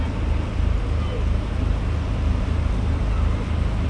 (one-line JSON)
{"title": "Henrietta St, Whitby, UK - under the east cliff ... incoming tide ...", "date": "2019-05-17 10:30:00", "description": "under the east cliff ... incoming tide ... lavalier mics clipped to bag ... bird calls from ... fulmar ... herring gull ... lesser-blacked back gull ... rock pipit ... sandwich tern ... coast guard helicopter whirrs by ... a school party wander across the beach ...", "latitude": "54.49", "longitude": "-0.61", "altitude": "21", "timezone": "Europe/London"}